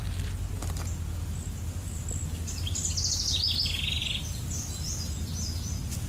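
A small bird chirping in a quick run of high notes about two and a half seconds in, lasting about a second and a half, over a steady low hum.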